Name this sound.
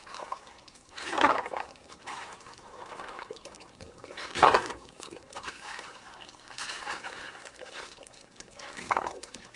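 water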